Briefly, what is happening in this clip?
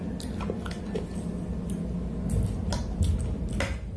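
Metal fork and spoon clicking and scraping on a ceramic plate while eating.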